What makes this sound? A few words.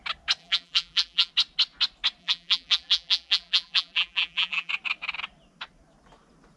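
animal call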